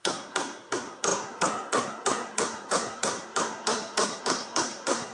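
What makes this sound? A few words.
hammer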